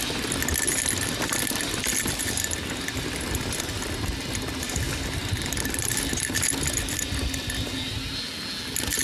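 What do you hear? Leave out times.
Mountain bike riding down dirt singletrack: tyres rolling over dirt and stones, with the chain and bike parts clattering over bumps and wind rumbling on the microphone.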